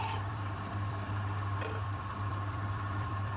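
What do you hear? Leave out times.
Wood lathe running with a steady low hum.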